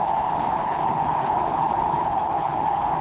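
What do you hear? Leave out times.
Two Singapore MRT trains, a C151C and a C151A, heard together from inside their carriages while running.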